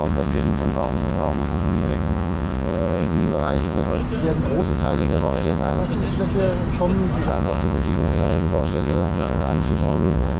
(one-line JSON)
{"title": "Berlin, Marx-Engels-Forum - Interview", "date": "2010-09-07 13:25:00", "description": "by chance, ive listened to an interview held with a person in charge", "latitude": "52.52", "longitude": "13.40", "altitude": "38", "timezone": "Europe/Berlin"}